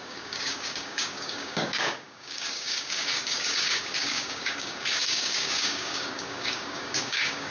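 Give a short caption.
Crinkling and rustling of a food wrapper being cut open and handled on a kitchen counter, with scattered light clicks and clatter.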